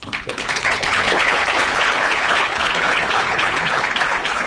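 A large audience applauding, the clapping swelling within the first second and thinning out near the end.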